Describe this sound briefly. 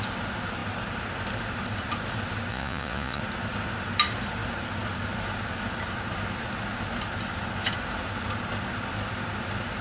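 Egg and cheese sandwich frying in a nonstick pan, a steady sizzle over a constant low hum.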